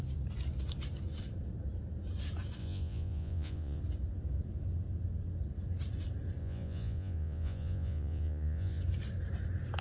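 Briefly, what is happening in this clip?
Dry fallen leaves crackling and rustling underfoot in scattered short crackles, over a low steady rumble.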